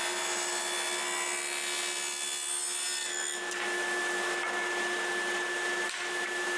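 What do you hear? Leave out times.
A woodworking power tool running steadily and cutting wood, a continuous even machine noise with a steady hum.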